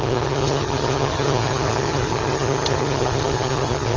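Steady low hum and airy hiss of grow-tent ventilation running, with two faint light clicks from pruning scissors, about a second in and near three seconds.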